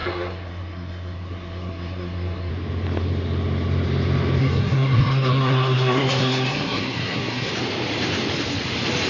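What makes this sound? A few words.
train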